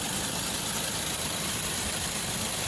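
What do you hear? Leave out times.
The 2.2-litre four-cylinder turbodiesel of a 2014 Land Rover Defender 90 2.2 TDCi idling steadily at full operating temperature, heard from over the open engine bay.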